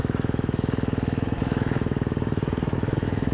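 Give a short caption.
KTM motocross bike's engine idling steadily, a fast, even firing rhythm with no revving.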